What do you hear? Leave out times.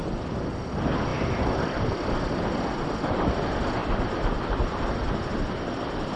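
Surf on the shore and wind buffeting the microphone.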